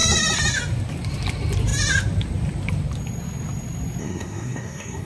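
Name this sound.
goat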